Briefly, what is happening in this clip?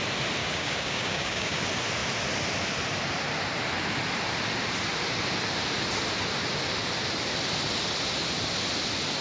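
Floodwater of a typhoon-swollen river rushing past a concrete dam wall and out of its outlet gate: a loud, steady rush of turbulent water.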